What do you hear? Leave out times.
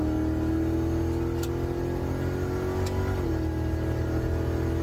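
Lincoln Town Car drag car's engine at full throttle on a drag-strip pass, its pitch climbing and holding through the gears, heard again from several angles.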